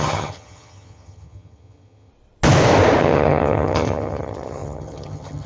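A large Monster firecracker exploding inside a gutted washing machine, about two and a half seconds in. It is one sharp, very loud bang whose echo dies away over about three seconds. The blast tears the machine's side panel off.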